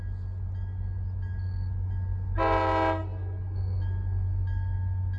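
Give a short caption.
Approaching train's multi-note air horn sounding for a grade crossing.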